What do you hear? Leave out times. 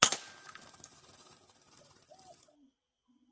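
Short bird calls.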